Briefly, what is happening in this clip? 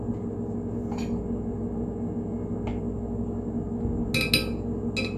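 Metal spoon clinking against the side of a glass Pyrex measuring jug while yogurt starter is stirred into milk.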